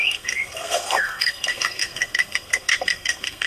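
A spoon beating sour yogurt in a small glass bowl, clinking quickly and evenly against the glass at about six clicks a second.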